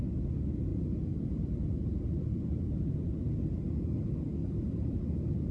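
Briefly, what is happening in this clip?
Steady low rumble of a Boeing 737-700's CFM56 jet engines and rushing air, heard inside the passenger cabin during the climb after takeoff.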